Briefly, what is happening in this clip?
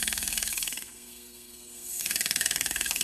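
Pneumatic engraving handpiece (air graver) buzzing as it cuts scrollwork into a polished metal door handle.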